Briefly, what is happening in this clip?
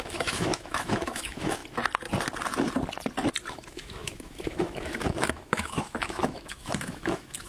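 Shaved ice crunched and chewed close to a clip-on microphone: a rapid stream of crisp cracks and crackles that keeps up without a break.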